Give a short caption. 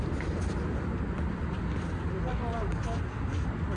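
Futsal game.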